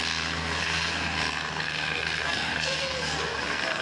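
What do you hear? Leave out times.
A compact tractor's engine running steadily at low speed under light load as it creeps through a course.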